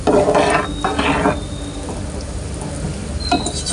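Spatula stirring thin soup in a kadai: two swishing, scraping strokes in the first second and a half, then quieter, with a light click near the end.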